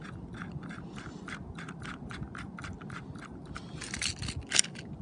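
Suppressor being screwed onto the threaded barrel of a Walther PPQ airsoft pistol: a steady run of small clicks and scrapes from the twisting threads, several a second, with a louder click about four and a half seconds in.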